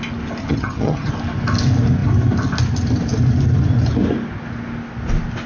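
Shop engine crane lowering an engine: scattered clicks and a low rumble, ending in a single sharp metal knock a little past the middle, over a steady hum.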